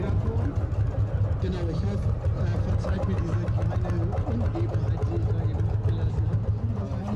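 Lanz Bulldog tractor's single-cylinder two-stroke engine running steadily at low speed, a low, even pulsing beat.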